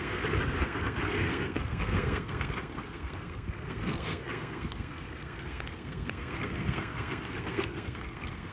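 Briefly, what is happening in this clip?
Strong gusty wind buffeting the microphone with a heavy low rumble as a Sunfish sailboat sails fast.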